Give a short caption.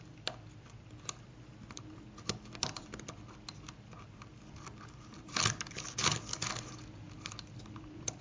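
Hook pick and tension wrench working the serrated pins of an Assa six-pin pin-tumbler lock cylinder: small, irregular metallic clicks and scrapes as the pins are lifted and set.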